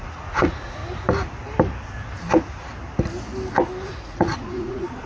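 Knife slicing tomatoes and striking a wooden cutting board: about seven sharp knocks at an uneven pace.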